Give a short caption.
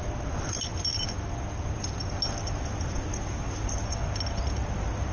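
Light metallic clinking and jingling from small metal hardware.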